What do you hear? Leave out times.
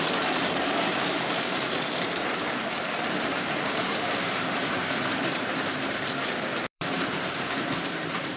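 Gauge 1 tinplate Carette live-steam locomotive and tinplate coaches running round a tight circle of tinplate track, a steady dense clatter of wheels over the rails.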